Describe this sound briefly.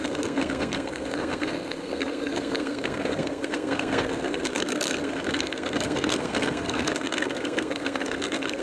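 Road bicycle rolling at speed in a group: a steady whir from the tyres and chain drivetrain, with a few sharp clicks along the way.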